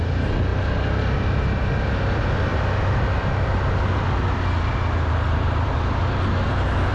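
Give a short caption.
Can-Am off-road vehicle's engine running steadily under way.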